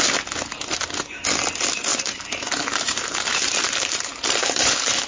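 Clear cellophane bag crinkling and rustling as hands open it and slide a paper seed packet out, with a sharper, louder crackle near the end.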